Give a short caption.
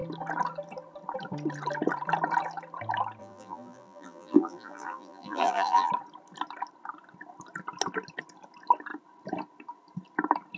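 Flowing mountain-stream water recorded underwater, heard faintly as irregular gurgling and bubbling with small clicks.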